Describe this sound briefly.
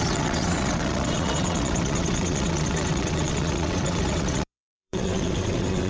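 A motor engine running steadily at idle, a loud, even hum.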